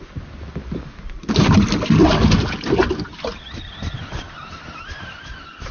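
A walleye tossed back into the lake splashes into the water about one and a half seconds in, a loud splash that dies away over a second or so.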